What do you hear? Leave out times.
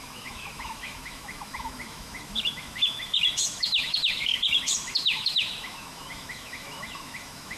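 Cucak cungkok singing.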